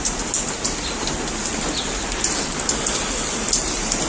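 Rain falling: an even hiss with scattered sharp ticks of drops.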